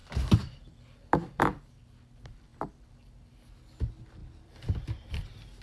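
Handling noise at a desk: papers and objects being picked up, moved and set down, heard as a run of irregular knocks and thumps over a faint steady hum.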